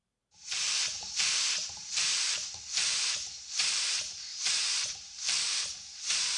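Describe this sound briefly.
Pneumatic pruning shears running on compressed air.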